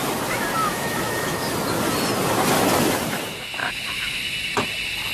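A rushing, surf-like noise gives way about three seconds in to a steady high-pitched forest insect chorus. A few sharp clicks sound over the chorus, the loudest near the end.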